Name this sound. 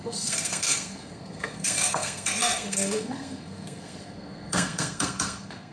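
cutlery on pan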